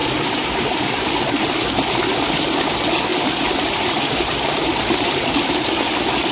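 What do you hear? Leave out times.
A small shallow stream trickling steadily over rocks.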